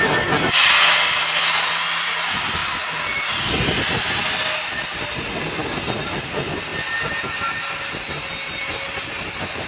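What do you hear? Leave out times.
Angle grinder with a grinding disc grinding a steel bar: a steady, hissing machine noise.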